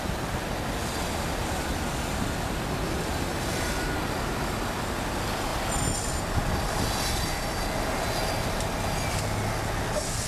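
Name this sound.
traffic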